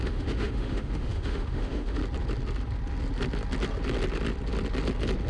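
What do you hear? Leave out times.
Wind rushing over the microphone of a camera riding on a road bicycle in motion, mixed with steady tyre and road noise.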